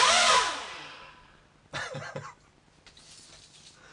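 The quadcopter's four brushless outrunner motors, without propellers, briefly spinning up on a throttle blip: a whine that rises in pitch and then falls as they wind down. A few short knocks follow about two seconds in.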